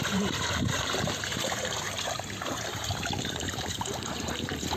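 Water sloshing and trickling as a person rises and wades through shallow muddy water, with a few heavy sloshes in the first second, then steady dripping and trickling.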